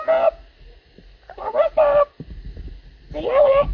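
A person's voice making three short, goose-like honking calls, spaced about a second and a half apart.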